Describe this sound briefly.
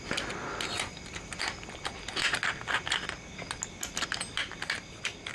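A door knob's metal halves and spindle clicking and tapping against each other as they are handled and fitted together.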